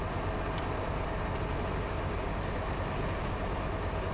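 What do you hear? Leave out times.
Scania CN270UB city bus diesel engine and road noise heard from inside the passenger cabin, running steadily while under way. Light rattles from the interior fittings are scattered throughout.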